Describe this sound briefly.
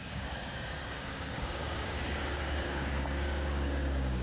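Jeep Wrangler engine pulling up a rutted dirt trail.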